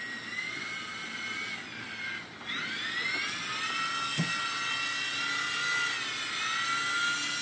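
Blade mCX2 micro coaxial RC helicopter's electric motors and rotors whining. The whine dies away about two and a half seconds in, then rises again as the rotors spin back up, and it holds steady while the helicopter flies. A short light knock comes about four and a half seconds in.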